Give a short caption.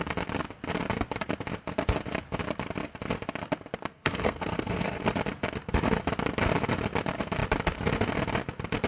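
La Tirrena Fireworks' aerial display shells bursting in rapid, overlapping succession, a continuous run of bangs.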